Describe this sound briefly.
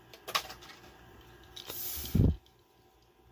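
Plastic blister pack of a carded diecast car crackling and clicking as the car is pried out.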